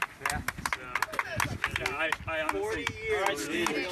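Scattered hand clapping from a few people, sharp irregular claps a few times a second, mixed with chatter and laughter.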